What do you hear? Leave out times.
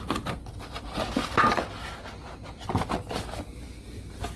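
Clear plastic box lid and cardboard watch box being handled and opened: a string of irregular clicks and rustles.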